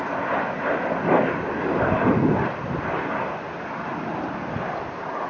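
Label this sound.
jet airliner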